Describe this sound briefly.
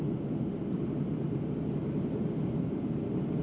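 Airbus A330 airliner cabin noise in flight: the steady low rush of the engines and airflow, heard from inside the cabin by a window.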